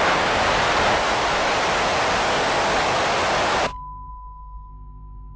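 Loud TV static hiss that cuts off suddenly about three and a half seconds in, replaced by a steady colour-bar test tone, a single high beep over a low hum, which stops near the end.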